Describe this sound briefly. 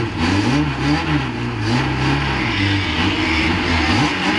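Banger racing car's engine heard from inside the stripped cabin, revving hard, its pitch sweeping up and falling back again and again.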